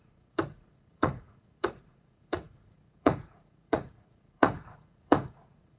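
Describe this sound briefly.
Hammer driving a nail into old barn metal roofing.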